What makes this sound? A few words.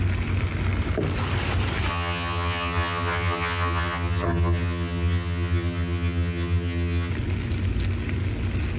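frying fish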